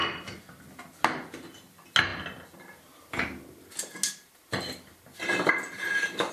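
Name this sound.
clay tiles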